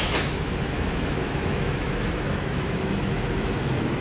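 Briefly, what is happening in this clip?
R142 subway car in motion through a tunnel, heard from inside the car: a steady rumble of wheels on rails and running gear.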